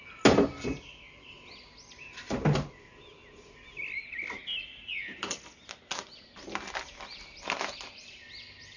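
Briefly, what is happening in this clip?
Food and containers being handled and set down while stocking a refrigerator: about ten scattered knocks and clunks.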